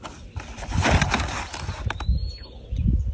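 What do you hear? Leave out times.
Cardboard ammunition box rustling and scraping as it is handled and turned over in the hand.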